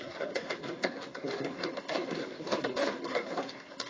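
Screwdriver working the retaining-clip screws on a canopy light fixture's lens frame: a steady run of small, rapid clicks as the screws are backed out.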